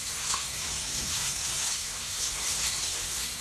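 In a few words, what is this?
hose spray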